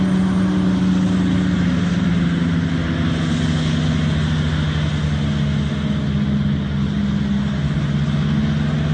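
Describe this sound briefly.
John Deere 7750 self-propelled forage harvester chopping standing maize for silage, its engine and chopping drum a steady drone, with the tractor pulling the trailer alongside.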